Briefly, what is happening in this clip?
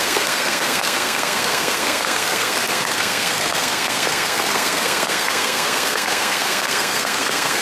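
Steady rain falling: an even hiss with scattered soft droplet ticks.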